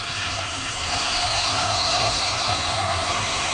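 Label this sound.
steam locomotive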